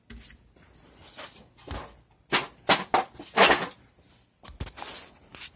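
Handling noise close to the microphone: a run of short scrapes, rubs and knocks, loudest in the middle, as the camera is moved about over the top of a glass ceiling-fan globe.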